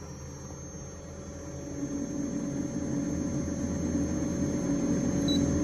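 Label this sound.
AC compressor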